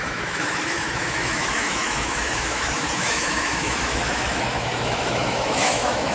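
Asphalt paver's diesel engine running steadily, with a brief hiss about five and a half seconds in.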